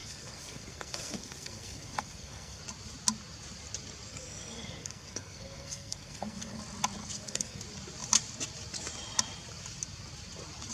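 Outdoor forest ambience: a steady low rumble under a high hiss, with a few faint brief chirps and scattered sharp clicks and snaps. The loudest clicks come about three and eight seconds in.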